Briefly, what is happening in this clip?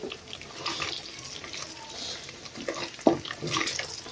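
Thick masala gravy bubbling and frying in a pan while a spatula stirs it, with a few short knocks of the spatula against the pan.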